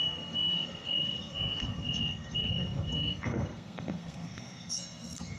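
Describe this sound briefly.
Door-closing warning beeps of a Sydney Trains Waratah electric train.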